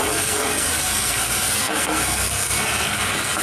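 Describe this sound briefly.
Urad dal kachori deep-frying in hot oil in a kadhai: a steady sizzle.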